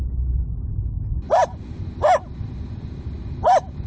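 A low, steady rumble of a car driving gives way about one and a half seconds in to a small dog barking: three short single barks, the last after a longer pause.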